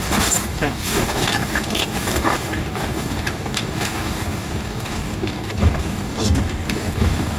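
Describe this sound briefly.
Inside a rain-wet Jaguar I-PACE electric car standing still: a steady low cabin hum.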